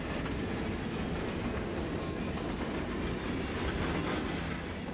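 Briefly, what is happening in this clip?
Canadian Pacific freight locomotive's horn sounding a long multi-note chord as the train approaches and passes, its pitch sagging slightly as it goes by.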